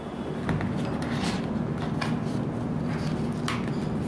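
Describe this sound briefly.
Hands handling a smartphone's cardboard packaging and its card insert tray: scattered light clicks and rustles of card.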